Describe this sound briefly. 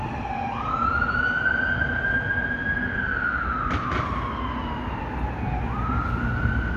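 Ambulance siren on a slow wail: the tone jumps up quickly.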